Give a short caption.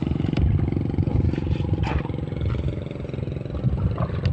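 An engine running steadily, with a few scattered clicks and knocks.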